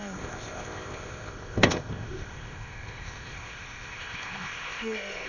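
Pot of water with cut cabbage boiling on the stove, a steady bubbling hiss, with one sharp knock about two seconds in.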